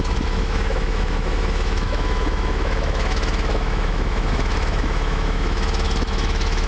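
A boat's motor running steadily at an even pitch, with a low rumble underneath.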